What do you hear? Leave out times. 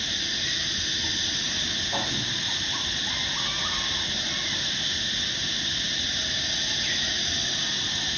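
Cicadas singing in a steady high drone.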